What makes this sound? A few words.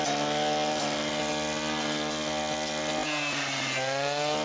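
brush cutter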